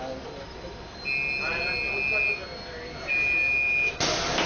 Cl., Medellín, Belén, Medellín, Antioquia, Colombia - MetroPlus, recorrido estacion Universidad De Medellin - Los Alpes.
Es un paisaje muy contaminado auditivamente, donde hace alarde el constante bullicio humano y la maquinaria destinada para el transporte. Lo cual opaca casi totalmente la presencia de lo natural y se yuxtapone el constante contaminante transitar humano.
Valle de Aburrá, Antioquia, Colombia, September 2022